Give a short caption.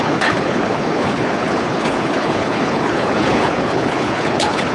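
Steel plates and bowls clinking sharply now and then as they are washed by hand.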